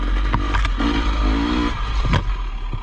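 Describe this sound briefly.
Off-road motorcycle engine revving in repeated short bursts, its pitch climbing and dropping again and again, with frequent knocks and clatter from the bike working over rough ground and a heavy low rumble underneath.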